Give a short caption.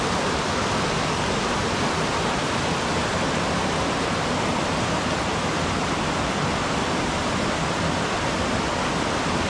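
Rushing water running steadily, an even, unbroken roar.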